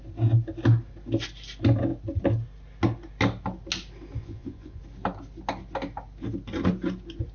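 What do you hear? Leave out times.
Irregular clicks and knocks of small screws being undone from the steel lid of a passive monitor controller and set down on the bench, with the metal case being handled.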